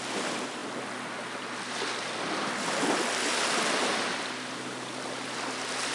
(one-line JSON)
{"title": "Spain - Waves Pegura Beach", "date": "2017-03-09 08:30:00", "description": "Waves lapping Segura Beach, it had been windy the day before but this day sunny and calm. Sony M10 Rode Stereo Videomic Pro X", "latitude": "39.54", "longitude": "2.45", "altitude": "1", "timezone": "Europe/Madrid"}